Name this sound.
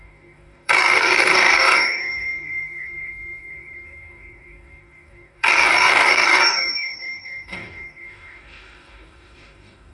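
bell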